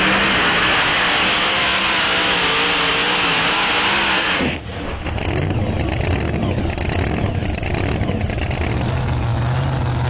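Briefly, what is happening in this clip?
Supercharged V8 of a super modified 2WD pulling truck idling.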